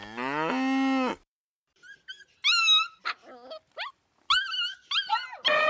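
A long, low call that rises in pitch and then holds, followed by a puppy's string of short, high-pitched whimpers and yips. A loud, harsh animal call starts near the end.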